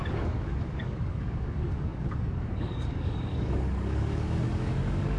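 Mahindra MM540 jeep on the move: the engine running under road and wind noise, its note rising slightly about three and a half seconds in.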